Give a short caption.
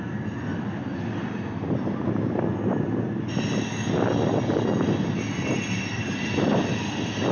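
Loaded freight cars of a long steel train rolling past on jointed track, with the wheels squealing in several bouts of high-pitched tones as they grind around the curve of a wye.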